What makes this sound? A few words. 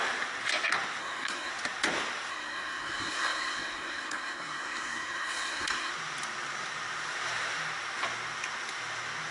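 car repair work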